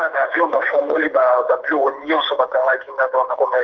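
Speech only: one voice talking without pause, thin and cut off at the top like a voice played through a phone's speaker.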